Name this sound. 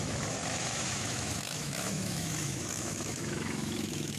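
motorcycle traffic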